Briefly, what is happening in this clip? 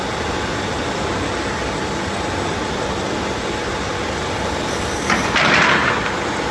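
Steady exhibition-hall background noise: machinery and ventilation running, with a faint hum.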